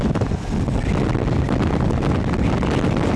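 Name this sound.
wind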